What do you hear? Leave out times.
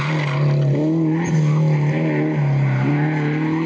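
Mitsubishi Lancer Evo V rally car's turbocharged four-cylinder engine driven hard, revving up and dropping back again and again through gear changes, with tyres squealing and skidding in the corners.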